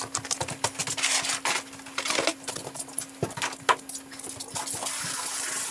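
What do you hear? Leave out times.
Sped-up work sounds of hands and tools scraping and rubbing on a plywood subfloor, a dense hiss full of quick clicks, with a steady low hum underneath.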